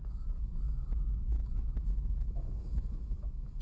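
Suzuki Vitara 4x4 driving through snow in four-wheel drive, heard from inside the cabin as a loud, steady low rumble of engine and drivetrain.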